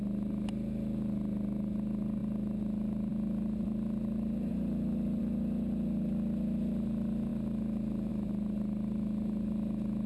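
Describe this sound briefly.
ATV engine running steadily at an even speed while the machine rides along a dirt trail.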